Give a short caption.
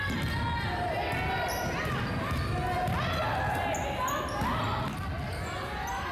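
Basketball being dribbled and bouncing on a hardwood gym floor during play, with players and coaches calling out, echoing in a large gym.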